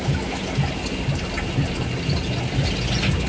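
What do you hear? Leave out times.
A steady low mechanical hum from a running motor, wavering a little in pitch, with faint scattered clicks.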